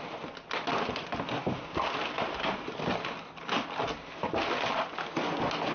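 Cardboard box and its packing being handled and pulled about: irregular crackles, scrapes and knocks of cardboard.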